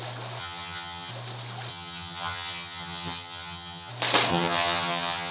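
Splashing in a small swimming pool, with a steady rush of water noise and one sudden loud splash about four seconds in that dies away over a second or so.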